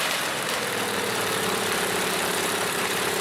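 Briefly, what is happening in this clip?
Shvetsov ASh-62 nine-cylinder radial aero engine from an Antonov An-2 running steadily on a test stand without a propeller.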